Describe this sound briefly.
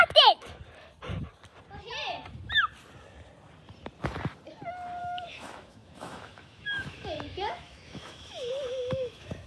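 Young girls' high voices squealing, calling out and laughing while playing, without clear words.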